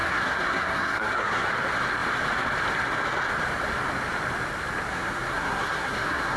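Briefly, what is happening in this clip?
Small sea waves washing in over sand and breaking against rocks.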